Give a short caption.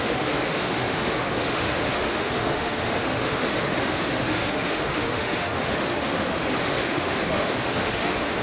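Whirlpool bath jets churning the water, a steady loud rushing.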